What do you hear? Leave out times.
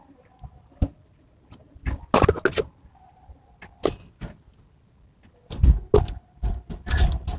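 Plastic putty scraper scraping and dabbing wet wall putty on a rendered pillar, in short separate strokes with silent gaps between.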